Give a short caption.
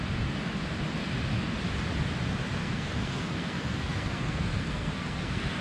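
Steady wash of surf breaking on a sandy beach, with wind buffeting the microphone as a low rumble.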